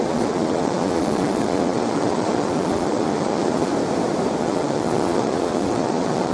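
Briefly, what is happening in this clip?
Water rushing steadily over a small waterfall and churning into white foam below, a dense even splashing.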